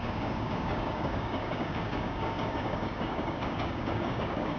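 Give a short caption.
A train running on the rails.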